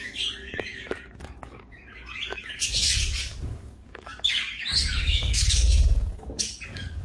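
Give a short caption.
Pet budgerigars chirping and chattering in quick, irregular bursts of short high calls, some loud and close, with a few low thumps in between.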